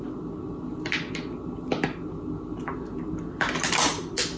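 Thin plastic water bottle clicking and crinkling while someone drinks from it: a few single clicks, then a quick cluster of louder crackles about three and a half seconds in.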